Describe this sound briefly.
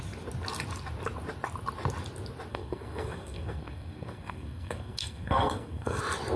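A man eating stir-fry with rice close to the microphone: chewing and biting.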